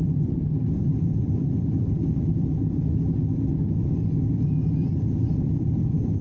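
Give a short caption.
Steady cabin rumble of a Boeing 777-200 climbing after takeoff: engine and airflow noise heard from inside the passenger cabin, deep and unchanging.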